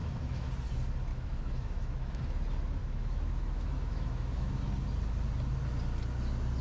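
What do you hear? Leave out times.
Mercedes-Benz Actros truck's diesel engine running as the truck drives off, a steady low drone heard from inside the cab, with road noise underneath.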